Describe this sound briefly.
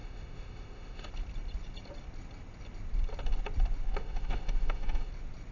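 Red-whiskered bulbul attacking its own reflection in a car's wing mirror.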